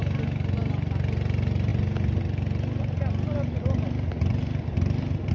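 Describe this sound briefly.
Small boat's motor running steadily underway with a constant low drone.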